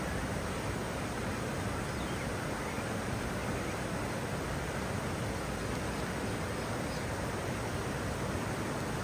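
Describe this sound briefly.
Water rushing steadily over a low stone weir in a river, a constant even wash of noise.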